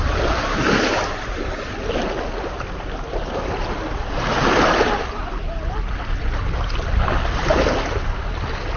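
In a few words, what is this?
sea waves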